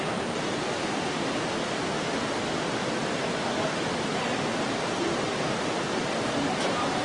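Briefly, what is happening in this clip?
Steady, even rush of falling water, with no breaks or rhythm.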